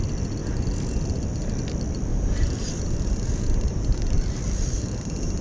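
Steady wind rumble on the microphone while a Daiwa Caldia 3000 spinning reel is worked against a hard-pulling fish. Faint quick ticking from the reel comes through around two seconds in and again near the end.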